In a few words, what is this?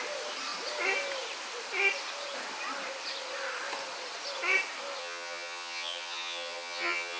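gibbon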